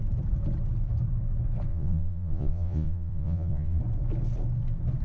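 Boat motor running steadily: a low, even hum.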